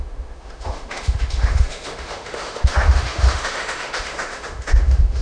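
Handheld microphone handling noise: irregular dull thumps and bumps, the loudest about two and a half seconds in and about four and a half seconds in, over a faint murmur of the room.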